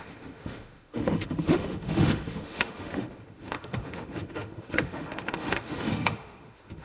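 Plastic fender liner, wire and a plastic push clip being handled by hand: irregular rubbing and scraping with many sharp plastic clicks as the wire is tucked behind the liner and the clip pressed back in.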